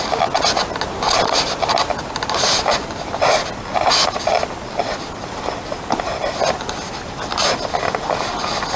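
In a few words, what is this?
footsteps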